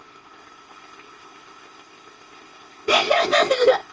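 A faint steady hiss of background ambience, then a person's voice breaks in about two and a half seconds in, with a short pause before the end.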